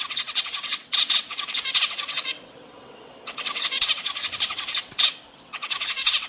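A group of zebra finches calling: many quick, sharp notes packed together in four bursts, with short pauses between them.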